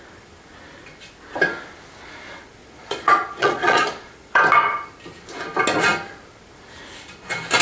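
Hard clinks and scrapes of stone slabs and a spirit level being set down and shifted on a stone floor, in about five short bursts with a slight ring.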